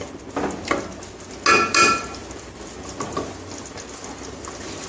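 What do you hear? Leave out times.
Wooden spatula stirring and scraping chicken pieces around a nonstick pot, with a light sizzle of the chicken cooking in oil and yogurt juices.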